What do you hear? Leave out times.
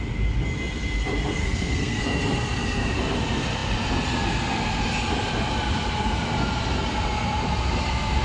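CSR Zhuzhou AMY electric train slowing to a stop.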